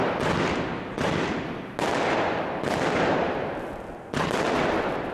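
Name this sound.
fireworks cake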